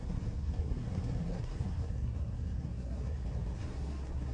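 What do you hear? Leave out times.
Victory touring motorcycle's V-twin engine running under way.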